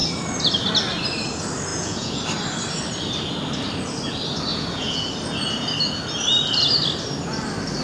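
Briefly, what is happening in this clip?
Spring woodland birdsong: several songbirds singing at once, overlapping high trills and phrases throughout.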